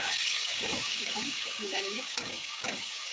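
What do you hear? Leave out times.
Onions, tomatoes and ginger-garlic paste sizzling in hot oil in a pan, with a spatula stirring and scraping through them in about seven strokes.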